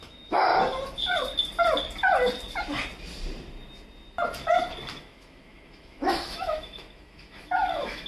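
Pug barking in short bouts: a quick run of about five barks, then a few pairs and a last single bark near the end. The dog is barking at someone at the front door.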